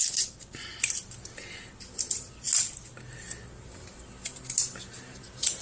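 About six sharp snips and clicks, spread irregularly, the loudest about two and a half seconds in: a new CR2032 coin-cell battery being cut out of its plastic blister pack with scissors.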